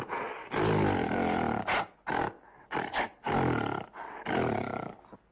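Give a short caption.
Gorilla calls.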